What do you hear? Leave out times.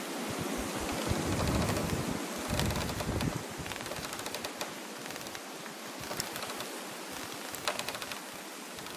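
Crackling frost: a dense, continuous crackling and snapping over the rush of wind in trees.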